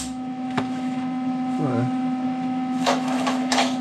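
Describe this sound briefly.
MIG welder laying a tack weld on sheet steel.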